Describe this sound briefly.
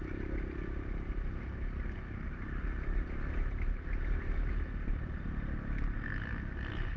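Kawasaki KLX150 dirt bike's single-cylinder engine running as the bike is ridden, its pitch rising and falling with the throttle.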